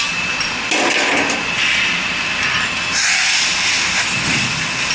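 Ice cream cone baking machine working: a loud metal clatter about a second in as the mold head comes down onto the batter tray, then a short hiss about three seconds in.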